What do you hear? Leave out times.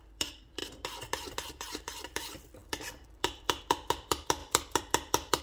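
Metal spoon knocking and clinking against a stainless steel saucepan while stirring a thick white sauce. A few scattered knocks come first.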